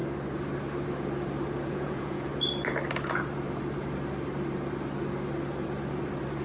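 Steady low mechanical hum, with a quick cluster of sharp clicks and taps about two and a half seconds in.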